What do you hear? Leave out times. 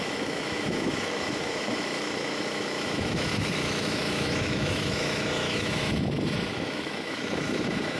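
A small engine running steadily, with a constant high whine over it. A few brief louder bumps break through.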